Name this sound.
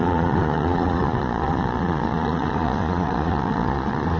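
bus engine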